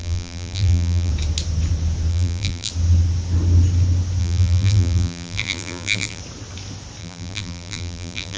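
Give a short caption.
Dial of a small Master Lock combination padlock being turned back and forth with the shackle held under tension, giving faint, scattered clicks as it is worked through its gates to find the third number.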